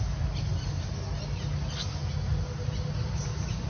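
Outdoor ambience under a forest canopy: a steady low rumble with faint, short high chirps and ticks scattered through it.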